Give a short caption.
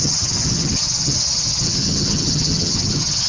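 Steady, high-pitched chorus of insects such as crickets, with irregular gusts of wind rumbling on the microphone.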